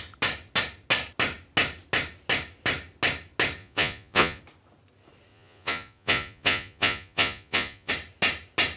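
A flat-faced hammer peening the edge of a high-carbon steel Austrian scythe blade on a narrow-faced anvil, drawing the edge out thin. Steady, even, light blows come about three a second, with a pause of about a second midway before they resume.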